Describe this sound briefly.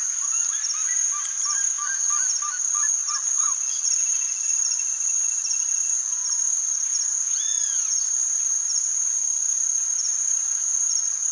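Insects trilling in a steady, high-pitched drone, with bird calls over it.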